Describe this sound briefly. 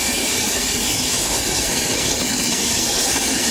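Indian Railways passenger coaches passing at speed, close by: a loud, steady noise of steel wheels running on the rails that continues unbroken as coach after coach goes by.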